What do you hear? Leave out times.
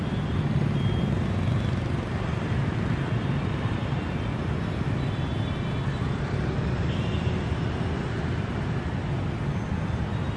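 Dense rush-hour city traffic: a steady mass of motorbikes and cars running and passing close by.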